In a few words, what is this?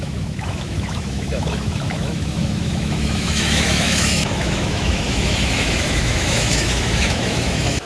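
vehicle engine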